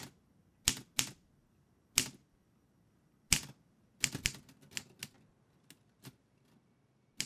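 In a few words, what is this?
typewriter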